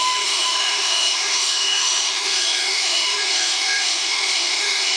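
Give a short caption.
Pneumatic die grinder grinding inside an aluminium 426 Hemi cylinder head, running continuously over a steady hiss.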